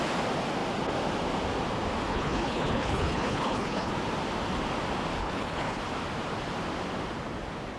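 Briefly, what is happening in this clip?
Ocean surf: waves breaking and washing in as a steady rush.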